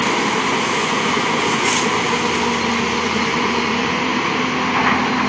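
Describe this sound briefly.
Hyundai 220-9S crawler excavator's diesel engine running steadily under working load as the arm and bucket move, with a few scattered knocks.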